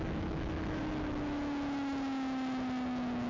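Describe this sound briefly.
Racing motorcycle engine heard on board at speed.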